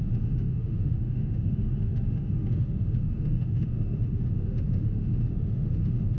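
Jet airliner cabin noise in flight: the engines and rushing air make a steady low roar, with a faint thin whine held above it.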